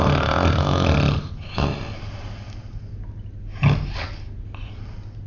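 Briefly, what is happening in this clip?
A man snoring: several rough, rasping snores at uneven intervals.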